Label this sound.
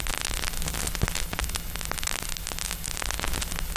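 static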